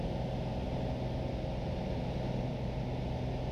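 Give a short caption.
Light aircraft engine droning steadily at climb power, heard from inside the cabin as a constant hum over rushing noise.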